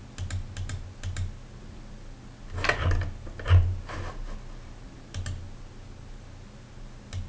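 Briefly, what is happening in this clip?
Computer mouse clicking in quick runs of sharp clicks, pressed again and again on a browser's find-next button.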